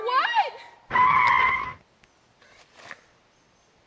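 A wavering, sliding cry, then about a second in a loud tire-screech skid lasting just under a second, as the toy car is made to skid at the pedestrian.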